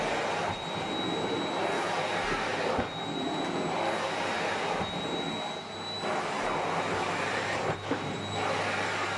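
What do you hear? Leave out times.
Miele Complete C3 bagged canister vacuum cleaner running on carpet: a steady high motor whine over a rush of suction air that swells and dips as the floor head is pushed back and forth.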